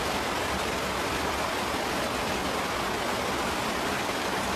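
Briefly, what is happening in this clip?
Loud, steady rushing noise, like a hiss, that never changes and covers any eating sounds.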